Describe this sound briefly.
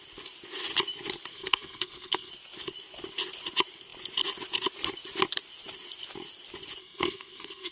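Hiker's boots stepping along a snowy mountain trail.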